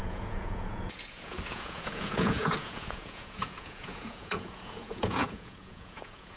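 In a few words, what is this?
boat motor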